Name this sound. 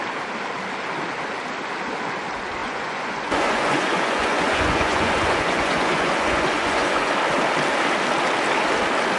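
river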